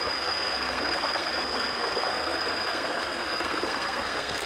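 Stream water rushing steadily, with a thin high whine held over it and a few faint clicks near the end.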